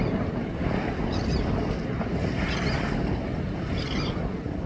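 Wind buffeting the microphone in a steady low rumble over the wash of water, with faint short high sounds now and then.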